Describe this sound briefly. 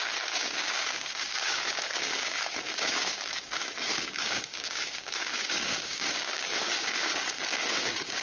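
Thin clear plastic packaging bag crinkling and crackling as it is unwrapped by hand.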